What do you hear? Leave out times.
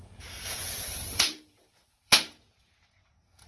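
Small handheld firecrackers going off.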